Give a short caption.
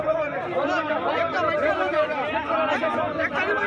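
Crowd of men talking and shouting over one another, many voices overlapping without a break: farmers voicing an angry protest.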